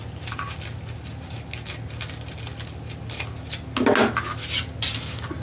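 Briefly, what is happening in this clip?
Scissors snipping a plastic zip tie on a metal wire wreath frame, with light clicks and clinks from the frame.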